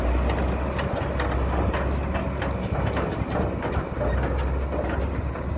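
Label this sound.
tractor engine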